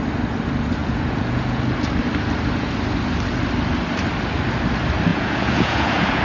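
A car engine idling steadily at low revs. Near the end a rising rush of noise grows louder over it.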